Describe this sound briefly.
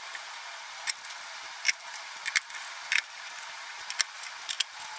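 Scattered sharp metallic clicks and clinks of steel hardware being handled: nuts and threaded rods knocking together and grinder discs set onto the rods.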